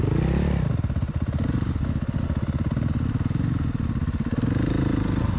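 Dirt bike engines running: a nearby motocross bike idles steadily while another bike revs and pulls away, its pitch rising briefly near the start and again near the end.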